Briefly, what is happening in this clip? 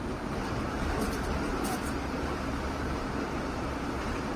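Steady engine and road noise from inside a moving bus.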